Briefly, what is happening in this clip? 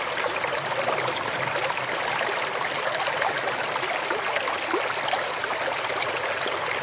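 Steady running water, like a stream, with small trickling and splashing ticks throughout.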